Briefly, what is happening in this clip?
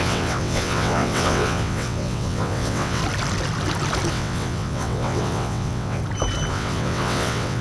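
River water lapping with wind noise.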